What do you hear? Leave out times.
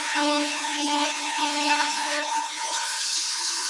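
Fein MultiMaster oscillating tool with a 100-grit sanding pad, sanding glue out of the inside corner of a drawer: a steady high-pitched hum whose pitch wavers slightly.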